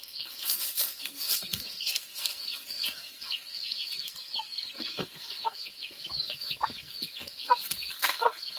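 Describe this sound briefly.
Chickens clucking, with chicks cheeping in rapid, high, falling peeps, mixed with sharp clicks and knocks.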